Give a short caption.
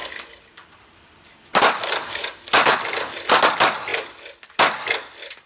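9 mm shots from a Glock 17 pistol mounted in a Roni carbine stock, fired singly and in quick strings of several shots, each echoing off the walls of an indoor range.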